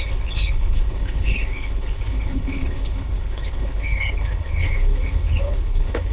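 Small birds chirping in short, scattered calls over a steady low rumble.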